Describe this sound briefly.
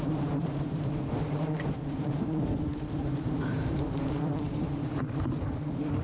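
A swarm of giant honey bees (Apis dorsata) buzzing close around, a dense steady drone from a disturbed colony whose comb is being cut from the tree.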